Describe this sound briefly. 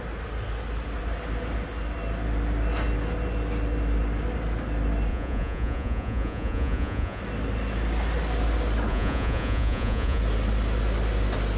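Volvo EC210DL crawler excavator digging and swinging: its diesel engine runs steadily under working load, with a sharp metallic clank now and then.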